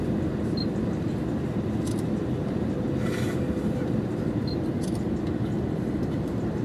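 Steady cabin noise inside an Airbus A321 descending on approach: a low, even rumble of airflow and engines with a faint steady hum. A brief hiss comes about three seconds in.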